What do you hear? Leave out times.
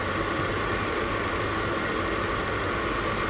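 Steady, even hiss of background noise with no distinct sounds in it.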